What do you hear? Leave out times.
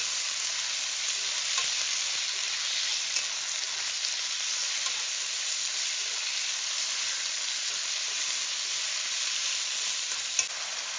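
Sliced chicken sizzling steadily as it fries in a hot wok, stirred with wooden chopsticks, with a few sharp clicks.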